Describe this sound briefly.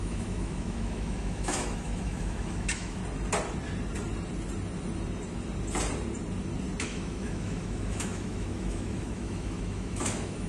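Lavash dough-sheeting machine running with a steady low mechanical hum.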